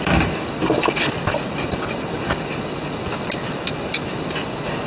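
Irregular light clicks and taps as small carbon-fibre drone frame parts and hardware are handled and set down.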